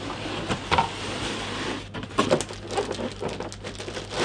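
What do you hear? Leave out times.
Plastic packaging crinkling and rustling as a keyboard is handled and lifted out of its box, with a few small knocks.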